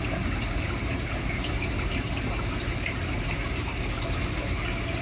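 Steady running and trickling water from a large reef aquarium's circulation, with a low hum beneath.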